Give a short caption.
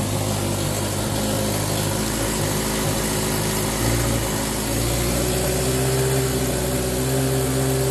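1978 Yamaha XS1100E's air-cooled inline-four starting from cold on choke. It catches at once and runs at a steady fast idle.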